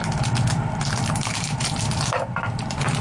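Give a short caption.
Plastic wrap and a foam meat tray crinkling and clicking as they are handled, in irregular crackles and a few sharp clicks, over a steady low hum.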